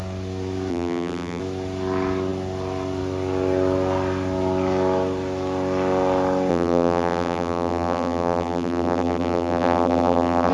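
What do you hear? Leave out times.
Cessna R172E Skyhawk banner-towing plane's piston engine and propeller droning steadily overhead, slowly growing louder as it approaches.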